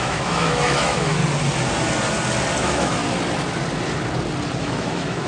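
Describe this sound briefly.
Dirt modified race cars' V8 engines running on the track.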